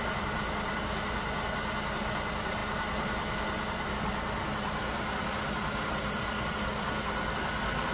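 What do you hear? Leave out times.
Mercedes-Benz M272 V6 engine idling steadily, heard from underneath near the crankshaft pulley and accessory belt, with a thin steady high whine running through it.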